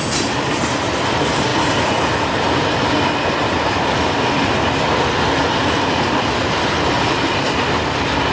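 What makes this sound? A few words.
freight train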